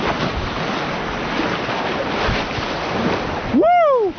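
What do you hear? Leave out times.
Fast river water rushing and splashing around a canoe running a riffle, with wind on the microphone.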